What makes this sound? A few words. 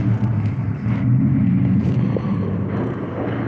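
engine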